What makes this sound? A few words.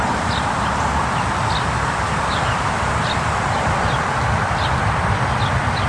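animal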